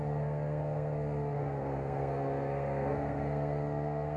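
Lada Niva 4x4 engine held at steady high revs as the car crawls through a deep mud hole, its pitch staying even throughout.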